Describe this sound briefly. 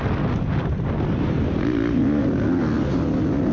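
Motocross bike engine at race throttle, its pitch rising and falling as the rider opens and closes the throttle through the corners. Heard close up from the rider's helmet camera.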